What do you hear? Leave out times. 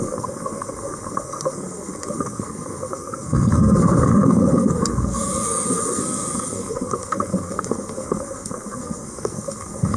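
Scuba diver breathing through a regulator, heard underwater.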